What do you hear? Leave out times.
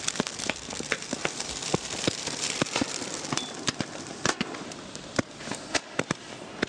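Fireworks going off at close range, crackling and popping almost without a break.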